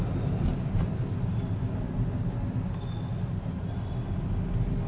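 A car driving through city traffic, heard from inside the cabin as a steady low engine and road rumble.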